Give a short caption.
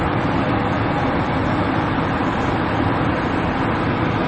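Steady airliner cabin noise: the jet engines and the rush of air over the fuselage heard inside the cabin as an even low drone, with a faint steady hum in it, on the descent toward landing.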